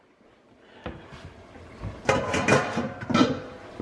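Stainless steel pots and bowls clanking and rattling against each other as they are pulled out of a lower kitchen cabinet. The clatter starts about a second in and is loudest in the middle.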